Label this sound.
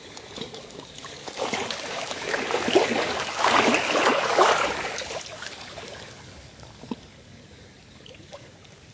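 lake waves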